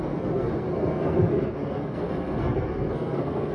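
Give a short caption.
Storm wind blowing steadily, a continuous low rush heard through window glass, with no sharp thunderclap.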